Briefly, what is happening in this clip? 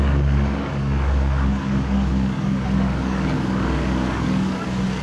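Twin Allison V-1710 V12 engines of a P-38 Lightning running at power on the takeoff roll and lift-off: a steady, loud, many-toned propeller drone that pulses slightly.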